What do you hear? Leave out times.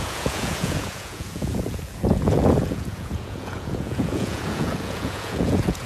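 Small waves washing up the shore in shallow surf, with wind rumbling on the microphone in repeated gusts and hands splashing in the shallow water.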